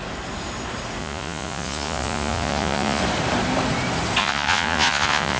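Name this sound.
road traffic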